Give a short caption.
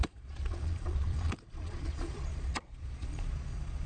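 A cleaver chopping through a skinned cloven-hoofed foot on a wooden stump block.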